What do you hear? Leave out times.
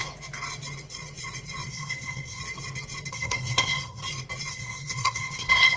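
A metal fork stirring a thickening cornstarch-and-water mixture in a small metal saucepan, scraping and clinking against the pan.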